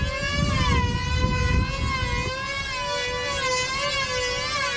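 Small two-stroke engines of control-line combat model airplanes running flat out, a high whine whose pitch wavers up and down as the planes circle. More than one engine is heard, their whines weaving together.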